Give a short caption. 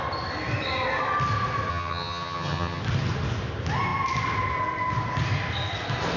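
Basketball game sounds in a gym hall: a basketball bouncing on the court, sneakers squeaking, and players' voices, with the echo of a large room.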